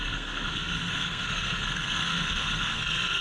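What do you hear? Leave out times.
Wind rushing over the microphone of a helmet-mounted camera on a Bajaj Pulsar RS200 motorcycle, with the bike's engine running beneath.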